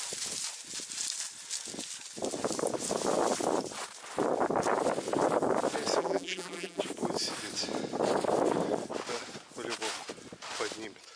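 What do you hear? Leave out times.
Footsteps crunching through thin snow and dry grass, with brush rustling and crackling against clothing.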